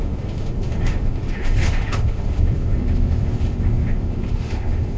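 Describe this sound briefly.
Inside a moving vehicle on a narrow road.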